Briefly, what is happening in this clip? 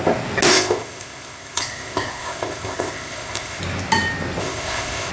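Chopsticks knocking and clinking against a ceramic bowl while marinated duck tongues are tossed in it: about five sharp clinks with brief ringing.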